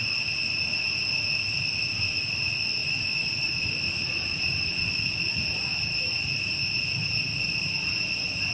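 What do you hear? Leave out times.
Insects droning steadily at one high, unchanging pitch, an unbroken chorus.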